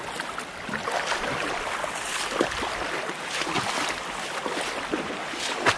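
Swift creek water rushing and splashing around a kayak, with many small splashes and a few sharper ones, the loudest about two and a half seconds in and again near the end.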